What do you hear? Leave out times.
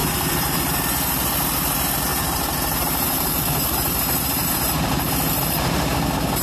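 Homemade engine-driven bandsaw mill running steadily while its blade resaws teak boards fed along the table. The sound shifts a few times as cuts start and end.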